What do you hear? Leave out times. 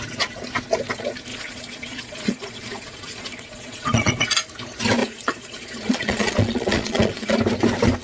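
Dishes being washed by hand in a sink of dishwater: water splashing and running, with irregular clinks and knocks of dishes and utensils. A faint steady hum runs underneath.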